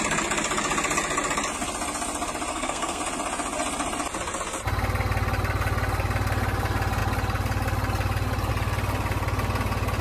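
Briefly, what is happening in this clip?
Tractor engine running steadily at a low, even pace.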